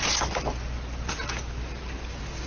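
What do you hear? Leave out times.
A two-and-a-quarter-inch hand-held circle punch cutting through a scrap of cardstock.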